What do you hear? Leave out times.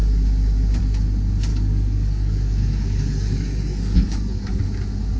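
A steady low rumble, with a few light knocks and clicks.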